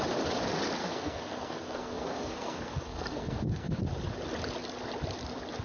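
Wind on the microphone and water lapping around a small boat, with a few dull bumps a little past halfway as a landing net is swung out and dipped into the water.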